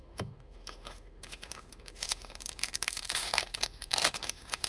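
Foil Yu-Gi-Oh! Invasion of Chaos booster pack crinkling and tearing as it is pulled open by hand, with a dense run of crackles that builds from about two seconds in.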